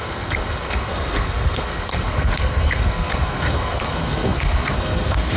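Footsteps in slide sandals on a dry dirt trail with leaf litter, a regular crunch and slap about two to three times a second. Under them runs a steady low rumble that grows heavier near the end.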